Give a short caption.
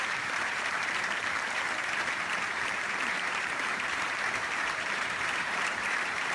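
Theatre audience applauding steadily.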